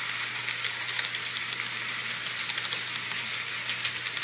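Model passenger train rolling past on the layout track: a run of small, irregular clicks from the wheels over the rail, over a steady low hum.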